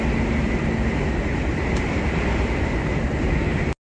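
Volvo lorry driving, heard from inside the cab: a steady engine and road rumble, with a short break of silence near the end.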